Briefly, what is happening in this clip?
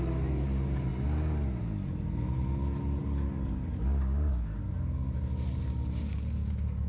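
Side-by-side UTV engine revving up and dropping back again and again, about five throttle blips, as the machine works its way over rocks at crawling speed.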